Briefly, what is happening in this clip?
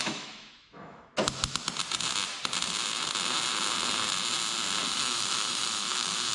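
Wire-feed welder arc crackling and hissing as beads are run on steel.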